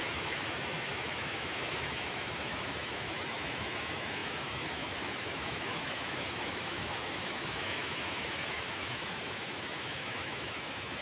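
Steady forest insect drone: a constant high buzzing that does not change, over an even background hiss.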